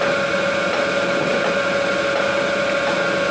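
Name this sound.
machine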